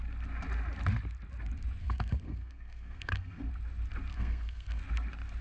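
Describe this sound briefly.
Strong wind buffeting the microphone of a camera mounted on a 29er skiff planing fast through chop, over a steady rush and splash of water along the hull, with scattered short knocks.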